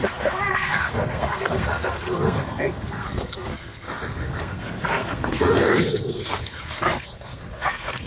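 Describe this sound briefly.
Irish wolfhounds vocalizing as they chase each other in play, with occasional barks.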